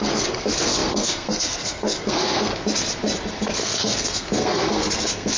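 Marker pen writing on a whiteboard: faint, quick strokes of the felt tip against the board as letters are formed, with a few longer drawn strokes.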